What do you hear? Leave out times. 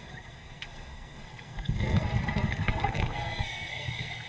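Scuba diver breathing underwater through a regulator.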